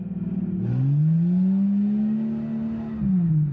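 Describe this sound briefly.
1995 Jeep Cherokee XJ's 4.0-litre straight-six engine revving hard under load in deep mud, the revs climbing and falling back several times.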